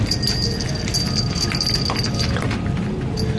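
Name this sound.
dog toy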